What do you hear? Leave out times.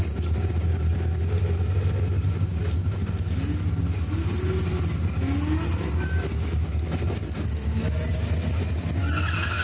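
Lada 2107 with a 2000 cc Fiat engine running steadily at low revs while the car rolls slowly.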